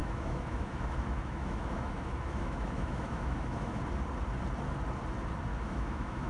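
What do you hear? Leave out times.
Steady low rumble of a car driving: road and engine noise, with a faint steady whine.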